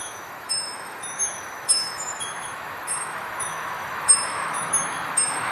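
Metal tube wind chimes ringing in a breeze, clear high tones struck irregularly about twice a second, each ringing on and fading, over a soft steady hiss.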